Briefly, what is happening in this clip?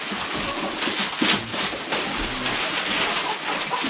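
Wood shavings pouring out of a large bag onto a coop floor, a continuous rustling hiss, with Isa Brown laying hens clucking softly around it.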